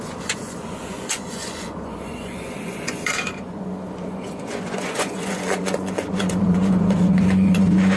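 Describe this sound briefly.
Ice and a straw rattling and clicking in a paper fountain-drink cup with a plastic lid as the drink is stirred and shaken, working the ice down to the bottom.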